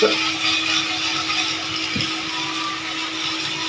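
Rail King jumbo toy train locomotive's small electric motor running steadily as it pulls its wagons around plastic track, a constant whine with a hiss from the wheels and gears. A soft knock about two seconds in.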